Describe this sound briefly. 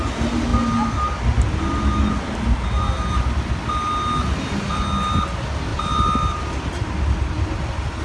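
Diesel earthmoving machinery running at work, the engine note rising and falling under load.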